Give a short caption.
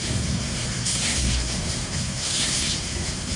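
Tobacco in a banana-leaf wrapper being rolled between the palms and fingers.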